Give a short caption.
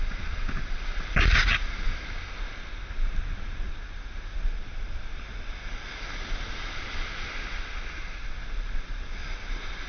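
Waves washing onto a beach, under a steady rumble of wind on the microphone.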